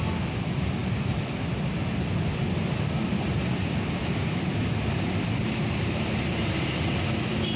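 Steady low rumble with an even hiss over it, a constant background noise on a commuter rail platform with no distinct events.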